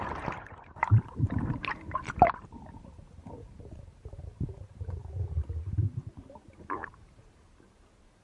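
Free diver's gear heard underwater: water gurgling and bubbling, muffled by the water. There is a rush of noise at the start, a few sharp clicks and knocks about one to two and a half seconds in, a low rumble after that, and a short burst near the end.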